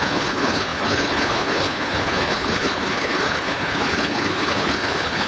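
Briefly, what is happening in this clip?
Freight train of covered hopper cars rolling past close by: a steady rumble of steel wheels on rail with a thin, continuous flange squeal.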